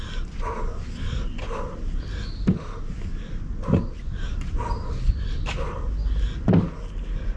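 A few dull thumps on a wet concrete patio during a bent-over floor exercise with small balls, the loudest about two and a half, three and a half and six and a half seconds in, over faint short calls in the background.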